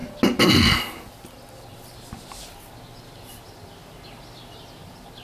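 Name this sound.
sigh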